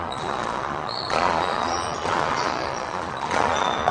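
Handball rally: a small rubber handball is slapped by hand and smacks off the wall several times, each hit echoing in the hall, with sneakers squeaking briefly on the court floor.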